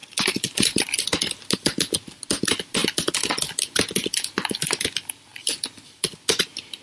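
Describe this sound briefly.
Typing on a computer keyboard.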